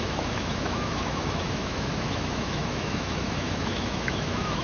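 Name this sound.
ambient noise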